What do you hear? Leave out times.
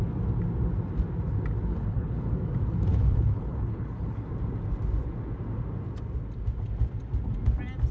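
Steady low rumble of a car driving, heard from inside the cabin: engine and tyre-on-road noise at an even level.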